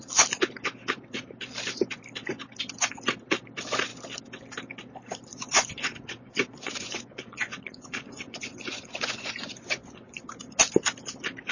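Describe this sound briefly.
Close-up crunching and chewing of Lay's Texas BBQ potato chips.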